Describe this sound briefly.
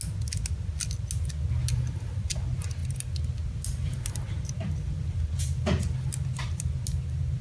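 Light, irregular clicks and taps of small pistol parts being handled and fitted together: the trigger and trigger bar going back into a Ruger American Pistol's fire-control chassis. A low steady hum runs underneath.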